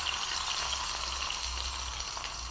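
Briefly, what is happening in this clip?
Food sizzling and crackling in a small frying pan over an X-Boil camping stove.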